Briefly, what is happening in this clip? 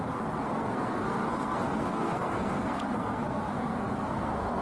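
Steady road traffic noise from passing cars, swelling and easing as vehicles go by.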